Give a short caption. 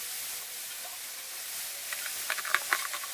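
Fried taro sticks shaken inside a covered plastic food container.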